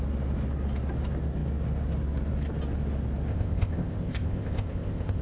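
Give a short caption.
Cabin noise of an Isuzu Trooper driving off-road along a grassy track: a loud, steady low rumble of engine and running gear, with scattered sharp ticks and knocks over it.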